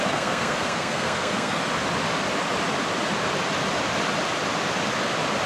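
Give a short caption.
Mountain stream rushing over rocks and through small rapids: a steady, even rush of water.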